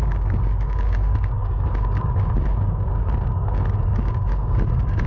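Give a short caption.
Wind buffeting the microphone of a camera riding along in a bicycle criterium race, a steady heavy low rumble with a thin steady high tone above it and scattered small clicks.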